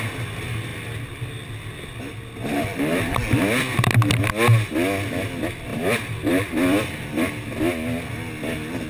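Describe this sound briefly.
Off-road KTM dirt bike engine heard from the rider's helmet, revving up and down over and over as the throttle is worked along a tight, twisting trail, with a few sharp knocks from the bike over bumps.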